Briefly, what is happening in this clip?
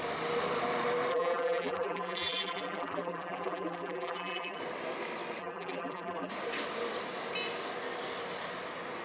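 Morning road traffic in a city street.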